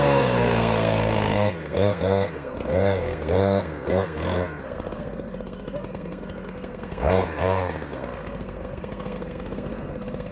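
Two-stroke chainsaw at full throttle in a cut, its pitch sinking as the bar is pinched in the closing kerf; then a string of short throttle revs, two more about seven and a half seconds in, and a steady idle. The saw is getting stuck in the trunk.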